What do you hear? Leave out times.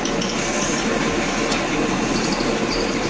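Big lathe running steadily at slow speed, its chuck spinning a heavy cast coupling with no cut being taken while the coupling is checked for running true. Steady machine noise with a faint even hum.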